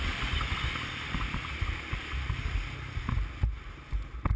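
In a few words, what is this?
ATV engine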